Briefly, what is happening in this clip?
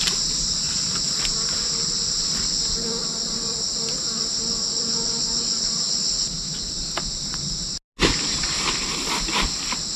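Steady high-pitched insect chorus buzzing without a break, with scattered light clicks and rustles as sticks and bamboo are handled in the grass.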